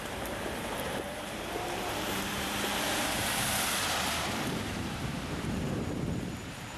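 A car passing on a wet road, its tyres hissing and its engine humming, swelling to loudest about three to four seconds in and then fading, over steady rain.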